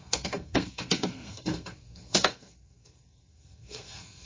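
Run of clicks and knocks from a small metal-cased bench DC power supply being handled and turned around on a workbench, with one sharper click about two and a half seconds in.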